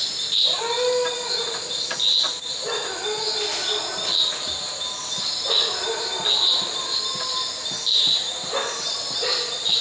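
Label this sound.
cricket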